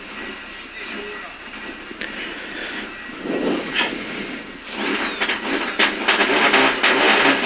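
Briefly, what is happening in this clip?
Rally car engine idling low.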